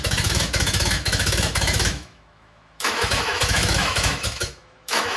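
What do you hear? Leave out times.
1945 Willys MB's L134 four-cylinder flathead engine on its first start after a rebuild.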